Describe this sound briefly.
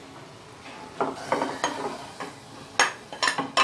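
Metal spoon clanking and scraping against a steel kadai as a hot onion-and-spice tempering is tipped into a pressure cooker of dal, over a light sizzle. There are several separate knocks and scrapes.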